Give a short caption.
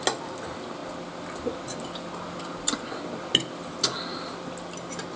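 Metal cutlery clinking and scraping on china plates while eating: a few sharp clicks at irregular intervals.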